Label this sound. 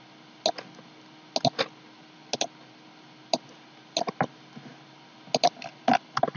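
mouse clicks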